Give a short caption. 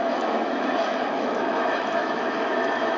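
Aircraft engine noise from a plane passing overhead, a loud steady rush, played back over a hall's loudspeakers.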